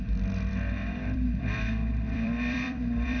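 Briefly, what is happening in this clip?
Mazda Miata race car's four-cylinder engine heard from inside the cockpit, revving up and dropping again and again as it shifts and brakes around the track, with short bursts of noise laid over it.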